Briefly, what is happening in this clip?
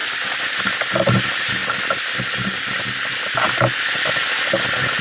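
A gloved hand wiping wood stain onto a pine table with a rag, heard as a steady scratchy rubbing hiss.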